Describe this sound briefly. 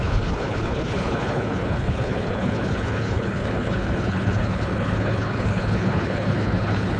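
Caterpillar D6H Series II bulldozer's six-cylinder diesel engine running under load as the dozer pushes and grades dirt.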